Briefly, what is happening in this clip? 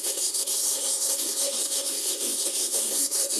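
Wire brush scrubbing a frying pan crusted with burnt-on grease and carbon, a loud rasping scrape in rapid, even back-and-forth strokes as the degreaser-softened crust is worked loose.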